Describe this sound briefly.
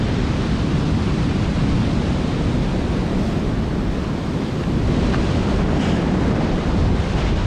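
Rough surf breaking and washing on a sandy beach, a steady rush, with wind buffeting the microphone.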